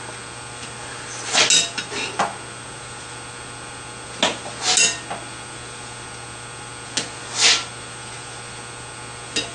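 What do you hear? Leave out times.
A modified metal cheese-cutter wire slicing facets up the wall of a soft clay pot.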